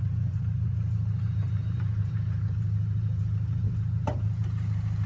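Toyota 86 GT's 2-litre boxer four idling steadily, fitted with an aftermarket exhaust. A single sharp click comes about three-quarters of the way through.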